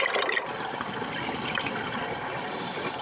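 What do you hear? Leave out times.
Underwater recording of a scuba diver's exhaled bubbles.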